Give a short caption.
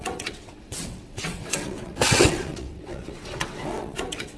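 Automatic wire cutting, stripping, twisting and tinning machine running through its cycle. Its pneumatic grippers and slides clack and click.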